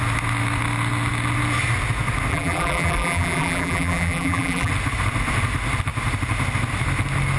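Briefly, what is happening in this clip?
Onboard sound of a car at full throttle on a race track: its engine note climbing steadily under heavy wind noise.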